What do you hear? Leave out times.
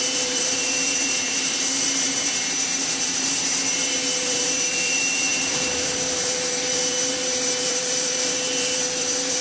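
Okuma MB-5000HII horizontal machining centre with its spindle running at steady speed while a small tool cuts a workpiece. It is a steady, even whine made of several pitches over a constant hiss.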